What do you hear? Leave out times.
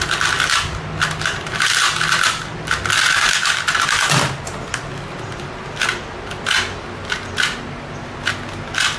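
A MoYu LingPo 2x2 speedcube being turned fast in the hands.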